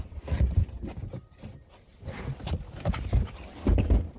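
A run of irregular knocks and heavy thumps with rustling, like things being moved and handled close to the microphone. The loudest thuds come near the start and again about four seconds in, and the sound stops suddenly.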